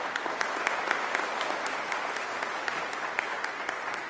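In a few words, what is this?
applause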